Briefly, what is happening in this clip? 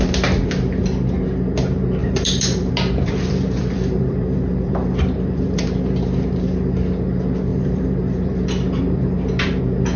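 Light metallic clinks and taps from a small metal cup being handled, a few at a time with long gaps between.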